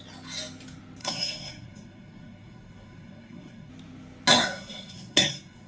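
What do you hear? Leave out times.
A metal spoon and kitchen knife knocking and scraping on a wooden chopping board and a steel saucepan as cooked pear pieces are handled. A handful of short, separate clinks and knocks are heard.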